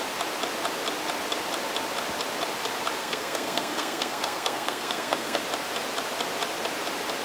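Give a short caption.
Bodum wind-up mechanical kitchen timer ticking faintly and steadily as it counts down.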